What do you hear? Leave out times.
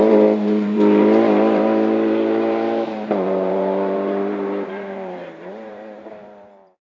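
Rally cars driven flat out past on a tarmac road, engines held at high revs.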